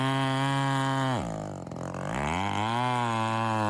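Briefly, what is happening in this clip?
Two-stroke chainsaw cutting into the base of a large, dead trembesi (rain tree) trunk.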